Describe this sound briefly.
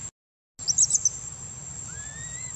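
Outdoor ambience of birds chirping over a steady high-pitched insect drone.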